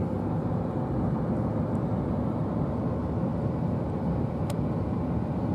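Steady road and engine noise of a car driving, heard from inside the cabin, with one small click about four seconds in.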